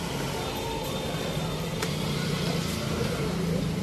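Steady low din of a busy shop, with faint indistinct voices in the background and a single sharp click about two seconds in.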